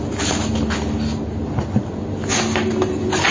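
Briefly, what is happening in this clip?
A sheet of paper being handled and turned close to a phone microphone, giving a few short rustling crackles.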